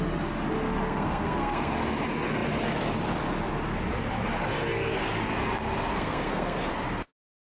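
Road traffic passing close by: a steady wash of engine and tyre noise from cars and motorcycles, cutting off suddenly about seven seconds in.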